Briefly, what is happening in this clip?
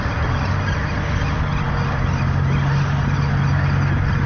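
Steady low drone of road traffic crossing the bridge, without a break.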